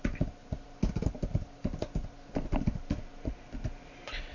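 Typing on a computer keyboard: irregular keystroke clicks in short runs, thinning out near the end.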